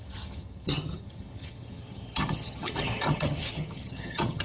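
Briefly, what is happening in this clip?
Irregular metal clanks, clicks and scraping as a pipe wrench grips and twists the cut-off driveshaft of an outboard gearcase, knocking against the water pump housing.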